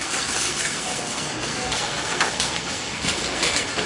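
A wire shopping cart rolling over a hard, smooth floor, giving a steady low rattle with faint irregular clicks, over a steady background noise.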